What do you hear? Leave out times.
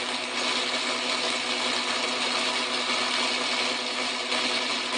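Atlas metal lathe running steadily under power feed, its motor and gearing giving an even whirring hum, while the cutting tool takes a light skim cut on the spinning metal shaft.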